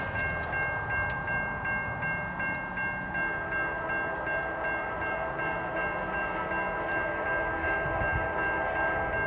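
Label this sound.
crossing bell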